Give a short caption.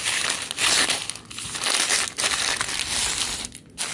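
Tissue paper crinkling and rustling in uneven surges as it is pulled open and unfolded by hand from around a small package.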